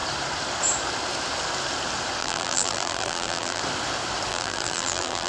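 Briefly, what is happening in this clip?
River water running steadily.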